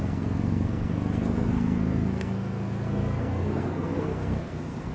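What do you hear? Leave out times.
An engine passing by.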